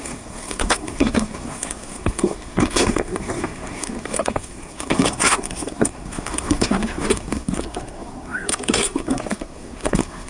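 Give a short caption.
Irregular patter and knocks of small live fish flapping on a plastic tarp and being dropped into steel bowls and an aluminium bucket.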